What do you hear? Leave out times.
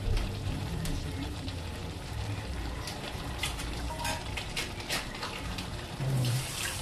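Light clicks and rustles of kitchen handling over a low steady hum.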